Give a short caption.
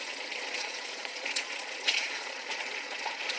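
Chicken adobo sauce bubbling and sizzling in a skillet, a steady hiss broken by scattered sharp pops and clicks.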